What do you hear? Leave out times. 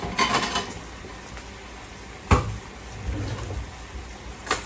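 A dinner plate and fork being fetched and handled.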